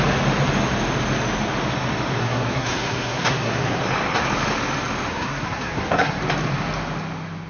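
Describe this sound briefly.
Heavy diesel truck with a low-loader trailer driving away, its engine running steadily and fading into the distance.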